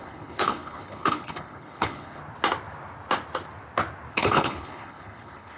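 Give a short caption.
Knife chopping vegetables on a cutting board.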